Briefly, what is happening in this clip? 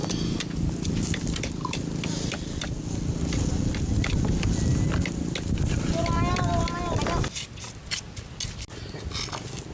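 Spices being ground smooth with a pestle (ulekan) in a cobek mortar: a rapid, irregular run of knocks and scrapes.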